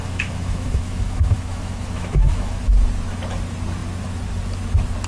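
Scattered computer keyboard and mouse clicks over a steady low electrical hum, with a few dull low thumps, the strongest about two seconds in.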